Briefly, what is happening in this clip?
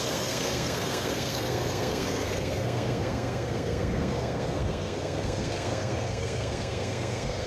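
Two Mitsubishi-built DJ class diesel-electric locomotives hauling a passenger train past at speed, with a steady low engine drone and wheel-on-rail noise over a timber trestle bridge.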